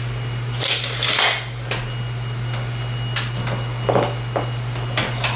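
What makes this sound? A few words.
power drill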